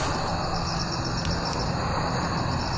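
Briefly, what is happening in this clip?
Crickets chirring steadily in the night. Soft rustling runs underneath.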